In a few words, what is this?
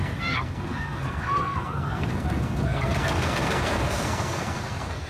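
roller coaster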